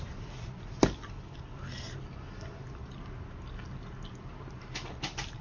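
Chopsticks and a metal spoon working noodles in a bowl of broth: one sharp click about half a second in, then quiet handling, and a few lighter clicks near the end as noodles are lifted out of the soup.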